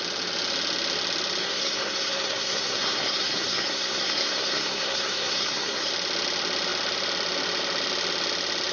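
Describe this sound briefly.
Film projector running steadily, its motor and shutter mechanism making an even whirring clatter.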